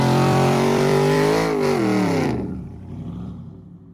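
A stroked 6.5 L Hemi V8 in a Dodge Charger, running loud through its custom exhaust and held at high revs. The pitch creeps up, then drops about two seconds in, and the sound falls away sharply soon after, leaving only a faint tail.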